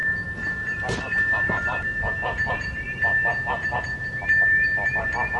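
Outdoor ambience of animal calls: a continuous high tone, with rapid rhythmic pulsed calls several times a second and a few short rising chirps. A single sharp knock comes about half a second in.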